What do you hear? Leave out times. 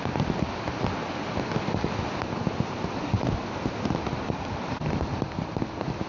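Steady rain with many sharp drops ticking close by, over the wash of vehicles driving through floodwater on the street.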